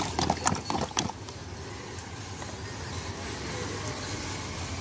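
Quick clicking of a stirrer knocking against a glass as a drink is stirred, stopping after about a second, then steady street background noise.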